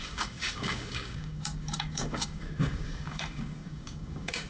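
Scattered sharp, irregular clicks and crackles of footsteps over a floor strewn with flaking paint and debris, with a wall light switch clicked near the end. A low steady hum comes in about one and a half seconds in.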